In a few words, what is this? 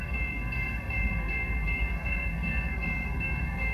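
train horn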